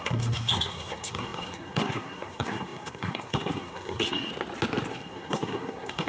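Basketball dribbled on an outdoor hard court: sharp, even bounces about every two-thirds of a second, starting about two seconds in.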